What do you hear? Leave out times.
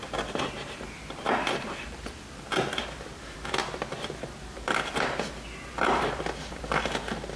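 Tiny knife cutting a chili pepper on a miniature wooden cutting board.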